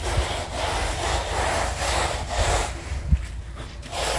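Rubbing strokes of a wide brush and a hand float worked over a freshly plastered wall, heard as a few swells of soft scratchy noise. A brief low thump a little past three seconds in.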